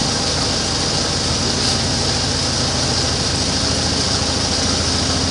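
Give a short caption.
Boat engine running steadily at an even pitch, with a steady hiss above it.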